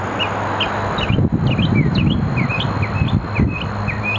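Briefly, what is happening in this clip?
A mockingbird singing a long, quick run of short chirping notes over a steady background noise.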